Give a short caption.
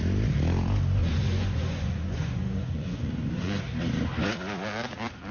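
Dirt bike engine revving as the bike rides past, its pitch rising and falling quickly with the throttle.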